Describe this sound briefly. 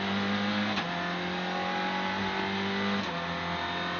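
Citroën C2 R2 Max rally car's four-cylinder engine heard from inside the stripped cabin, running hard at high revs as it laps the circuit.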